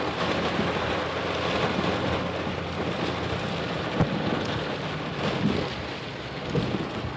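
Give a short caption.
Heavy rain pelting a vehicle's roof and windshield, heard from inside the cabin as a steady hiss.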